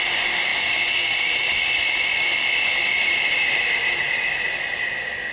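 A person's long hissing 'shh' exhale, the sounded out-breath of a yoga breathing practice. It holds steady, then fades and drops slightly in pitch near the end.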